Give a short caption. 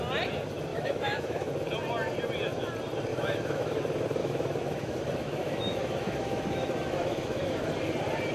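Several small step-through motor scooters running at a slow parade pace, with voices around them.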